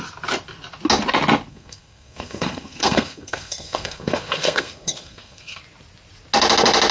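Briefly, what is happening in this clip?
A few light knocks.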